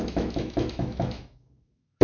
Sound effects > Objects / House appliances
DOORKnck-Samsung Galaxy Smartphone, CU Master Bathroom Door, Knocks, Pounds Nicholas Judy TDC
A master bathroom door knocks and pounds.
door, foley, knock, Phone-recording, pound